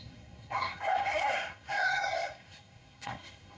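A rooster crowing once, in two parts with a brief break between them and the second part falling slightly in pitch. A single short knock follows near the end.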